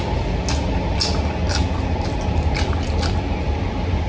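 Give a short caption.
Close-miked chewing of cooked pig ear, tongue and tail: a run of sharp wet clicks and crunches from the mouth.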